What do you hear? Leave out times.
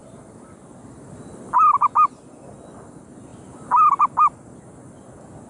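Zebra dove (perkutut) calling. It opens with a quick run of about seven short notes.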